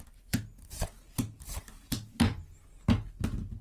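Tarot cards being dealt one by one onto a wooden tabletop: a quick, uneven series of about ten sharp taps, two to three a second.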